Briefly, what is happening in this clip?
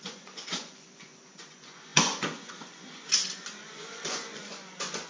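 Scattered, irregular sharp clicks and knocks of a Nerf dart fight: foam-dart blasters firing and darts striking walls and floor.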